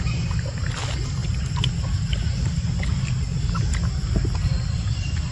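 Outdoor ambience: a steady low rumble with scattered faint clicks and ticks.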